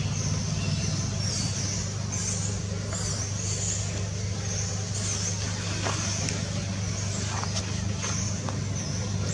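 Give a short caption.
A motor vehicle engine running nearby, a steady low rumble.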